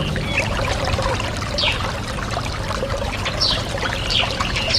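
Ambience of trickling, running water with short falling chirps of small birds every second or two.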